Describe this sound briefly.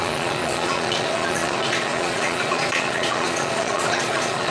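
Steady trickling and bubbling of aquarium water with many small drips, over a constant motor hum, as from an aquarium pump.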